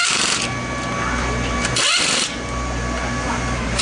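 Pneumatic air ratchet running in two short bursts about two seconds apart, each with a rising whine as it spins bolts on a drag car's multi-disc clutch assembly. A steady low hum runs underneath.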